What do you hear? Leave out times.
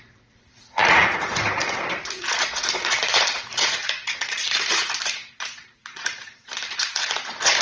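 Handling a plastic toy mystery egg: a few small clicks.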